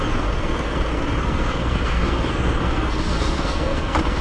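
Aprilia RS 125's single-cylinder four-stroke engine running at low revs as the motorcycle slows towards a stop, heard from the rider's position, with a couple of short clicks near the end.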